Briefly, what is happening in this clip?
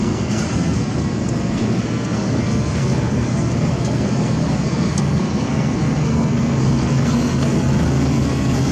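Heavy truck's diesel engine running under way, heard from inside the cab.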